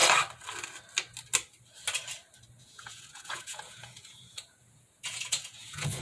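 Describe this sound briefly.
Irregular kitchen handling sounds: short knocks and clatter of containers, with stretches of liquid running or being poured.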